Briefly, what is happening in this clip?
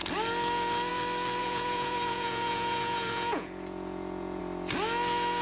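Air-powered die grinder run at about 20 psi, spinning a round double-cut burr lubricated with WD-40 against the cylinder head's port walls to texture them.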